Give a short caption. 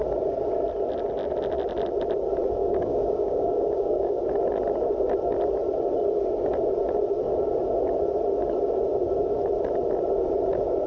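Steady, muffled noise from a bicycle-mounted action camera on a slow climb, with a faint steady whine and a few faint scattered clicks.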